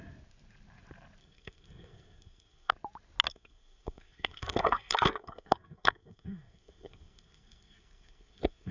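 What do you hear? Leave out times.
Underwater handling noise.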